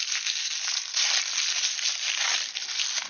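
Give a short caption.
Crinkly wrapper around a small toy being peeled open and crumpled by hand.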